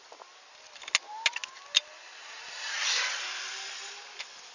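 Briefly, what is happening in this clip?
Masking tape being torn off the roll and pressed down onto a plastic body panel: a run of sharp clicks and crackles.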